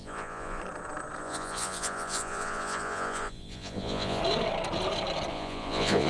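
1/10-scale RC rock crawler with a Land Cruiser FJ45 body driving over rock: its electric motor and drivetrain whine, rising and falling in pitch with the throttle, over clicking and rattling from the tyres and drivetrain on the rock, with a knock near the end. The sound cuts off abruptly twice.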